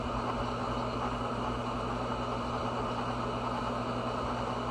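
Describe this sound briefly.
A steady, unchanging machine hum: a low drone with a rushing noise, level throughout.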